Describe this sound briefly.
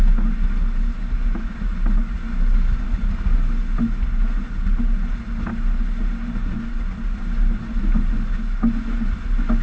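Steady rush of water along a Stiletto 27 catamaran's hull under sail at about 11 knots, heard close to the water, with a few faint clicks.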